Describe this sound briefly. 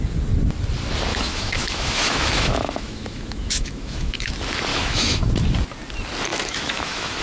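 Scattered rustling and light knocks of an angler handling his rod and tackle in a gusty outdoor breeze.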